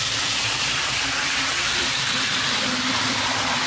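HO scale model train, an Athearn Genesis EMD SD70M diesel locomotive at full throttle, running on sectional track: a steady hiss of motor and wheels with a faint low hum.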